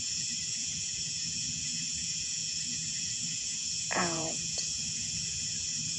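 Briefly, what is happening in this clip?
Steady chorus of night insects shrilling in several high, even bands.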